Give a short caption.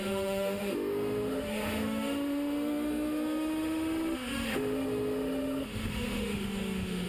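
Loud modified sports-car engine with an aftermarket exhaust pulling hard and shifting gears again and again: the pitch climbs, breaks off and drops at each shift, with road and wind noise underneath.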